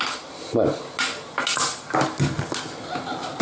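A metal spoon scraping and knocking inside the metal bowl of an electric coffee grinder, clearing out ground dried salt cod: a string of short clicks and scrapes at uneven intervals.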